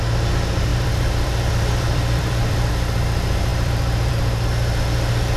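Steady drone of a Piper Warrior's four-cylinder Lycoming piston engine at reduced power on final approach, heard from inside the cockpit.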